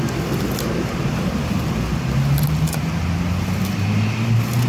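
Sulcata tortoise biting off grass and clover: a few crisp snips, two of them close together about two and a half seconds in. Under them runs a steady low motor hum that drifts slightly in pitch.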